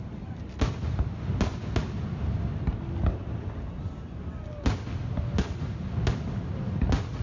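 Aerial fireworks shells bursting overhead: about nine sharp bangs at irregular intervals, with a low rumble between them.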